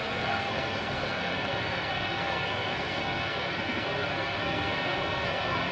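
Diesel engine of a TAKRAF EDK-1000 heavy rail crane running steadily, a constant drone with no change in speed.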